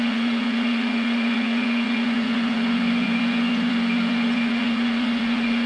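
A steady low hum on a single tone, with an even hiss behind it.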